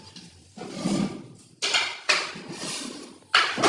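Handling noise from a wooden MDF drawer box and its metal drawer slides: four knocks and scrapes, about a second apart.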